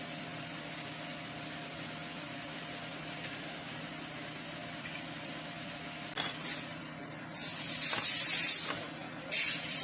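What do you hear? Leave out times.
Steady low machine hum with a scattered series of sharp clicks and taps from hand work on a 6T75 automatic transmission's valve body.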